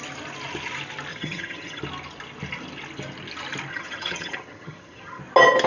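Water poured from a steel vessel into a wide metal kadai, splashing steadily for about five seconds and then stopping. About a second later comes a sharp metallic clang that rings on and fades, the loudest sound here.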